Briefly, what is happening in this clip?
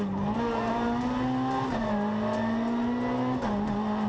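Renault Twingo R2 rally car's four-cylinder engine heard from inside the cabin, pulling hard under acceleration with its pitch climbing.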